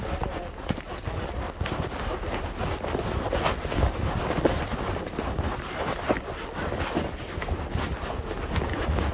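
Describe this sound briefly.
Wind buffeting the phone's microphone, a continuous rough rumble, with irregular knocks and rustles from handling throughout.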